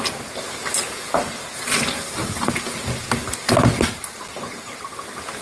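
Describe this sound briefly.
Tomato sauce being stirred with a wooden spoon in an aluminium pot: scattered knocks of the spoon against the pot.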